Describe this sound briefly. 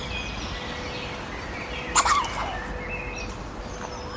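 Small songbirds twittering in thin, high chirps and short whistles throughout.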